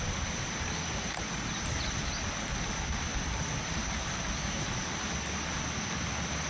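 Outdoor background of wind rumbling on the microphone with a thin, steady high-pitched whine, like an insect calling, and a single sharp click about a second in.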